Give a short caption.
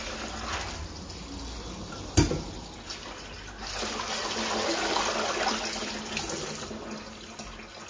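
Hands washing leafy greens in a basin of water in a stainless steel sink, water sloshing and splashing.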